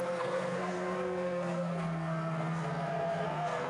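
Several small hatchback race cars running hard around an oval track, their engine notes overlapping at different pitches and rising and falling as they lap.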